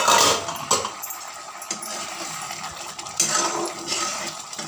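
Metal clatter of a cooking-pot lid and utensils in the first second, then a steel ladle scraping and stirring a thick simmering mixture in a metal kadai, with another clatter about three and a half seconds in.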